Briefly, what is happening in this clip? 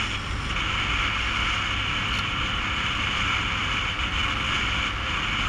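Wind rushing over the microphone of a camera on a moving motorcycle, over the steady rumble of a Yamaha Super Ténéré's parallel-twin engine and its tyres on a dirt road.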